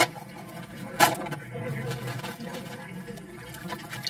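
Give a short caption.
Stainless steel dishes, pots and lids clanking against each other and the metal sink while being scrubbed with a brush. About seven sharp metallic clanks with a ringing tail come at irregular intervals, most of them in the first two-thirds, with quieter scrubbing and rattling between them.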